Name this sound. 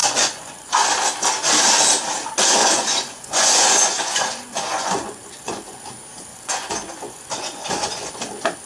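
Lego bricks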